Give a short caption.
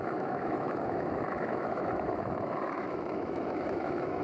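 Wheels rolling over rough asphalt, a steady even rumble that does not let up.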